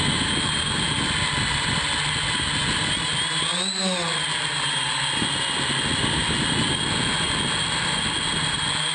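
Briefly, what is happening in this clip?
Hexacopter's electric motors and propellers whining steadily, heard from a camera mounted on the frame, over a low rumble.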